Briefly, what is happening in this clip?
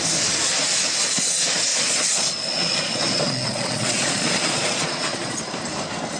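Narrow-gauge steam tank locomotive U36.003 'Katka' rolling slowly past with its train, steam hissing from the cylinder drain cocks.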